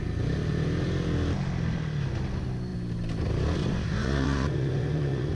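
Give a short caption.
Yamaha MT-15's 155 cc single-cylinder engine heard from on board the bike, under heavy wind rush.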